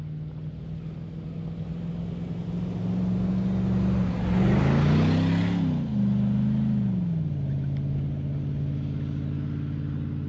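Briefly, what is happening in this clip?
Engine of the camera vehicle running as it drives along a sand road, growing louder.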